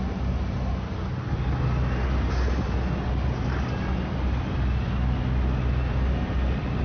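Steady low engine hum, with a short hiss of air about two and a half seconds in.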